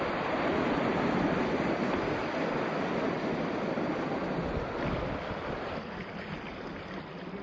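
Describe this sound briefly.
Rushing whitewater of a river rapid around a kayak, with wind buffeting the microphone.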